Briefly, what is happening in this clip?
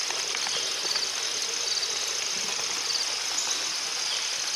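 Insects chirping steadily in tall grass.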